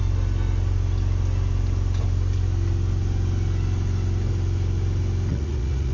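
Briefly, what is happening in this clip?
Semi-truck diesel engine idling steadily, heard from inside the cab as a constant low drone.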